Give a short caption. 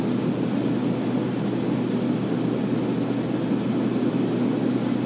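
Steady engine drone and rushing airflow heard inside the cabin of a small airliner in flight, with a constant low hum under it and no change in pitch or level.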